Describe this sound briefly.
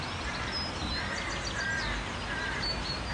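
Small songbirds singing outdoors: a string of short chirps and warbling phrases from more than one bird, over a steady low background rumble.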